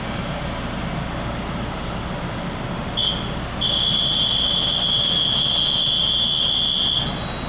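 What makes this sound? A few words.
buzzer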